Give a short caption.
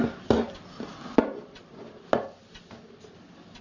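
Metal parts of a model locomotive gas burner clinking and knocking against each other and the wooden bench as the burner is handled and taken apart.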